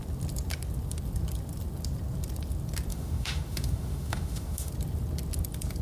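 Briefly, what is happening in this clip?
Wood fire burning in a fireplace: irregular sharp crackles and pops from the burning logs over a steady low rumble of the flames.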